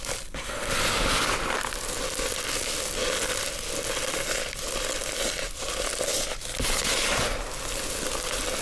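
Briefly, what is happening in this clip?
Reformed baking soda, cornstarch and gym chalk being crushed and squeezed in the hands: dense, continuous crunching and crackling of the crumbling chalk.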